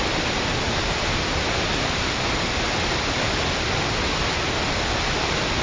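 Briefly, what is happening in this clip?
Water pouring over a small creek waterfall, a steady, unbroken rush of noise with no change in level.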